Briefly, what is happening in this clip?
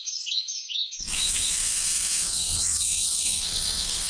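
A few short bird-like chirps.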